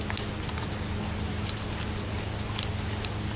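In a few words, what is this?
metal parts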